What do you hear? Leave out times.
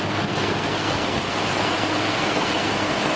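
Cable car running along its steel cable with a steady mechanical hum over a constant rush of wind on the microphone.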